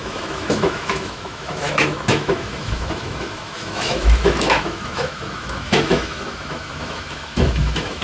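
Irregular knocks and clicks of objects being handled, a dozen or so spread unevenly, two of them with a dull thump.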